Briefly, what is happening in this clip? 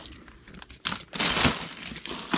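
Plastic zip-lock bag full of coins crinkling as it is handled, with the coins and other small metal finds clinking together in irregular bursts.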